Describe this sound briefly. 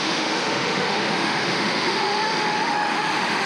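The engines of a pack of old saloon race cars running together at speed around the oval: a steady, dense blend of several engines with none standing out and no pauses.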